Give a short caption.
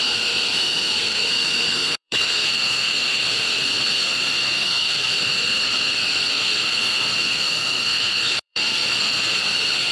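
F-15C Eagle's twin turbofan engines idling on the ramp: a steady high whine at two pitches over a rushing noise, broken by a few brief dropouts.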